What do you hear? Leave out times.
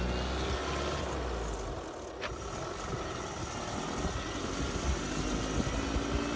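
Engine of a 1929 Morris Minor Semi-Sports idling steadily.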